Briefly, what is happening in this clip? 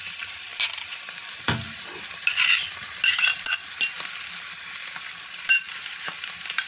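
Onions and diced potatoes sizzling in oil in a frying pan, a steady hiss, while a wooden spoon scrapes and knocks against the pan as chopped tomatoes are tipped in and stirred through.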